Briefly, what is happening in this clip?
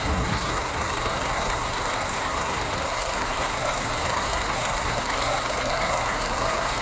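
Diesel bus engine idling steadily with a deep low hum.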